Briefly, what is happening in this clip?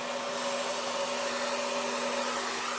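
Large hair dryer running on the cool-air setting at medium fan speed: a steady motor hum with rushing air.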